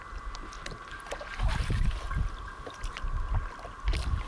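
Water sloshing at the side of a bass boat as a largemouth bass is released back into the lake. Wind buffets the microphone in low rumbles about two seconds in and again near the end.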